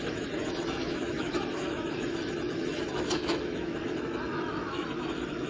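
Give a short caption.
Steady noise of a gas wok range burner under a wok.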